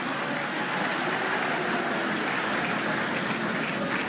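Large audience laughing and applauding after a joke: a dense, steady wash of clapping with laughter mixed in.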